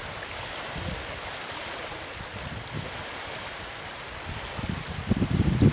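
Shallow lake water lapping and washing in small waves against the shore, a steady wash. About five seconds in, wind starts buffeting the microphone, much louder and low.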